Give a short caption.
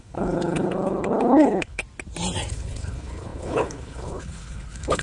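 Puppies crying out from their den.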